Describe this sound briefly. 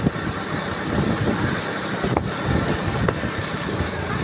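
Wind buffeting the microphone of a phone held on a moving motorcycle, over the motorcycle's engine running and passing road traffic.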